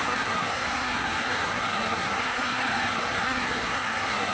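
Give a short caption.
Train noise: a steady mechanical hum and rumble.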